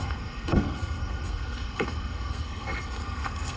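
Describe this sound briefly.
Hand tools working the small Torx screws of an intake sensor.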